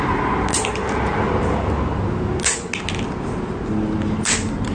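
Scissors snipping a plastic drinking straw into short pieces: three sharp snips, about a second and three quarters apart.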